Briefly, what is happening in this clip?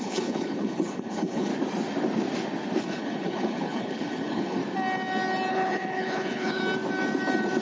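Train running at speed, heard from the open coach door.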